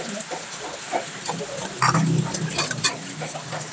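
A metal ladle stirring a simmering pot of chicken stew, clicking and scraping against the steel pot over a steady bubbling hiss. A short, louder low sound comes about halfway through.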